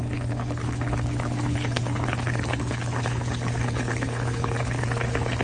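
Cooking liquid bubbling steadily in a pan of king crab legs and asparagus, a dense crackle of many small pops, over a steady low hum.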